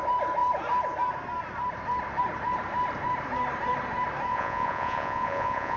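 Police vehicle sirens sounding together: a fast yelping sweep over a steady pulsing tone that repeats about three times a second.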